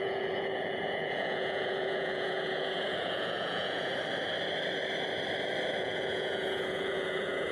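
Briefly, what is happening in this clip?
Jet airliner's engines running at taxi power close by: a steady rush with a constant low hum and a higher whine that drifts slowly up and down in pitch.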